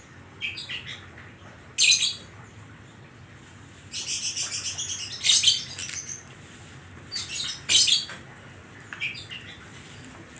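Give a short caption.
Caged oriental magpie-robin singing.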